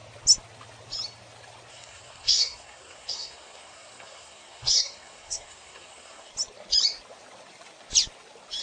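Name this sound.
seedeater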